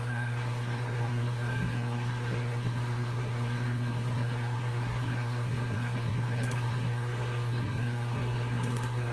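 An IBM PC XT 5160 running, a steady hum from its power-supply fan and its spinning Seagate ST-412 hard drive. A few faint clicks come about six and a half and eight and a half seconds in.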